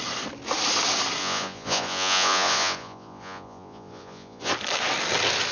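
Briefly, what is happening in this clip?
Cardboard shipping box and its plastic packaging being handled and opened: crinkling, scraping and rustling in spells.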